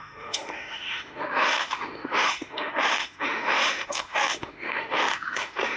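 Close-up mouth sounds of shaved ice being crunched and chewed, a steady run of crunches about two to three a second that picks up after a quieter first second or so.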